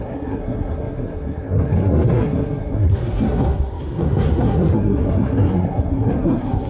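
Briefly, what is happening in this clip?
London Underground 1972 tube stock train running between stations, heard from on board.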